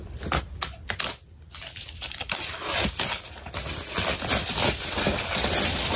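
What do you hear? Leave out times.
Plastic wrapping on an iPad Air box being torn off by its pull tab and crumpled. Sharp crackles and tearing snaps come first.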